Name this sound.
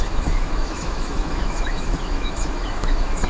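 bee-eater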